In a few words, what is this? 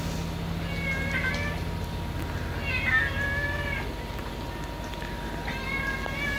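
cat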